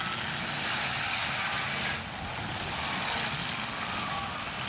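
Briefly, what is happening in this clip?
Several demolition derby cars' engines running and revving together in a pack, with the odd faint knock of a collision.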